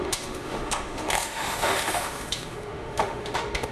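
Irregular clicks and short rasping bursts from a ratchet and 10 mm socket backing out oil pan bolts. A faint low hum runs for about a second in the middle.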